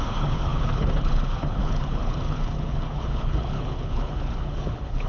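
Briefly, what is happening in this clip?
A car driving on a wet road, heard from inside the cabin: a steady low engine and road rumble with tyre hiss, swelling briefly a few times.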